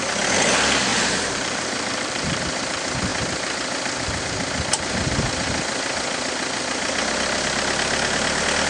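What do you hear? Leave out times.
Citroën 2.0 L HDi 90 hp four-cylinder common-rail diesel idling in the minutes after a cold start. Its level swells briefly several times.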